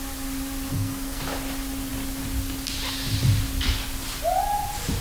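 A small wooden flute holds one long, steady low note for about four seconds. After a short break it plays a brief higher note that slides upward. A few soft low thuds sound underneath.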